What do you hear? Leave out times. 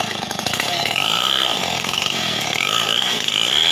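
Stihl 070 two-stroke chainsaw running continuously as it cuts into the base of a gmelina tree trunk.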